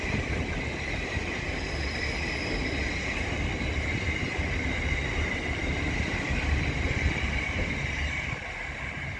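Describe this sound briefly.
Container freight train wagons rolling past on the rails.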